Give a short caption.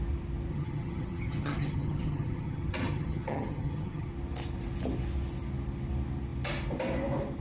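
A few short metallic jingles and clicks at irregular moments over a steady low hum.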